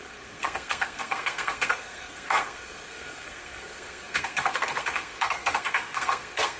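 Commodore 900 computer keyboard being typed on: a quick run of keystrokes, then a single louder key press about two and a half seconds in; a second run of keystrokes follows and ends in another loud key press near the end.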